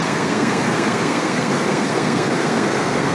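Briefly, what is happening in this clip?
Stream in flood after hurricane rain, brown water rushing and pouring over a low spillway in a steady rush of white water.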